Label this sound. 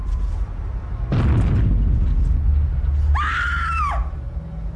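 scream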